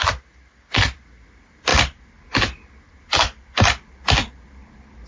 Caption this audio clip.
Sound effects > Other mechanisms, engines, machines
The sound of slow typing on a membrane keyboard. Recorded with an iPhone 13.
computer, keyboard, typing, key, keystroke, type, tapping, PC, press